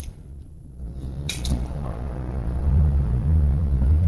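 Spring-loaded solder sucker (desoldering pump) firing with a sharp snap as solder is drawn off a capacitor lead, followed by a lighter click about a second and a half later. A low rumble comes up from a little after halfway on.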